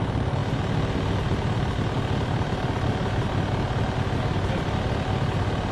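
Motorcycle engine running at a steady speed, with no revving.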